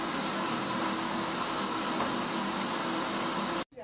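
Red electric countertop blender running steadily, blending a liquid pudding mixture of condensed milk and paçoca. It cuts off abruptly near the end.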